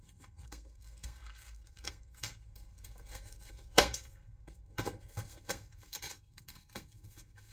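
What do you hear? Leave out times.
Old fabric upholstery and edge trim being torn and pulled away from a wicker pram body.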